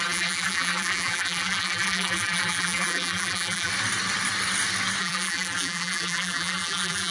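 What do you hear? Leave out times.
Connex H2O toy water pump running: its battery-powered DC motor and gearbox give a steady whirring rattle with a constant low hum.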